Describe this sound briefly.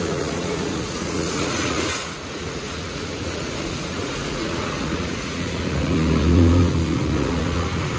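Belanger Cube car wash gantry at work: spinning wrap-around brushes and water spray hiss over the car, with the hum of the wash machinery.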